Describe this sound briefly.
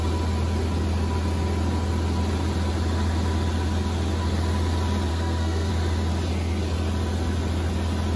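Single-engine light aircraft's propeller engine droning steadily, heard from inside the cabin.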